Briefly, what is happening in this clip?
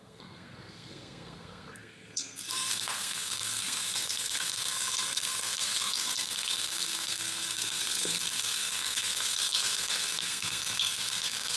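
Food frying in hot oil in a pan while it is stirred: a steady sizzle with scattered clicks.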